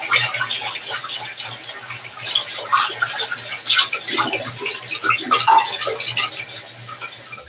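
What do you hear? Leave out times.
Shaving gear being rinsed and handled at a bathroom sink: running water with many small irregular clicks and knocks.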